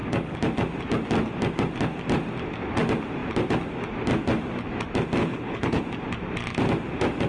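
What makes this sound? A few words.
fireworks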